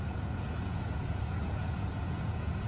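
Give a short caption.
Steady low rumble of idling vehicle engines.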